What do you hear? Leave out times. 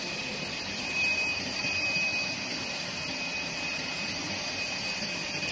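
Air bubble film making machine running: a steady mechanical hiss with a thin, steady high whine above it.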